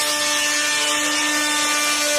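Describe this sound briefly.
CNC router spindle cutting a chair outline through a stack of bent plywood shells: a steady high whine over a loud, even cutting noise.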